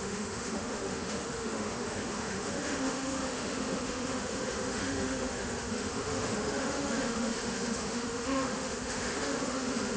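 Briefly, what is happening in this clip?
Honey bees buzzing steadily as many fly in and out of the entrance of a nucleus colony hive, a continuous hum of wingbeats.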